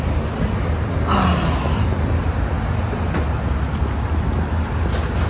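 Steady low hum of an idling engine, with traffic noise around it.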